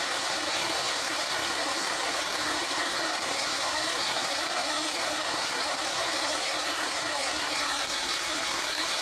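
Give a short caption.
Hyundai Veracruz V6 engine starting and settling into a steady idle. It is run just after a fresh oil change so the oil level can be checked.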